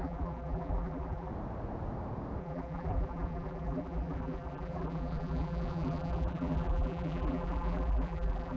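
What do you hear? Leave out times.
Steady city road traffic noise.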